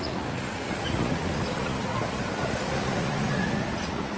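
City street traffic: cars driving past, their engines running low and steady, swelling twice as vehicles go by.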